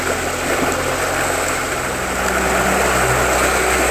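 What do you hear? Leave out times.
Outboard motor of a small inflatable boat running steadily at trolling speed, with water rushing and splashing along the hull.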